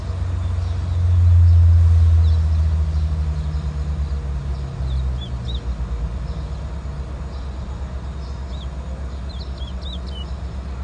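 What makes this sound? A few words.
seed finch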